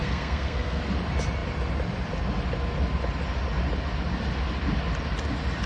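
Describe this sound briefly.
Norfolk Southern diesel-electric locomotives running, a steady deep engine rumble with a few faint ticks.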